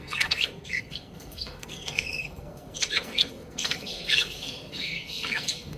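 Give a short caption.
Several budgerigars chirping and warbling in short scattered calls.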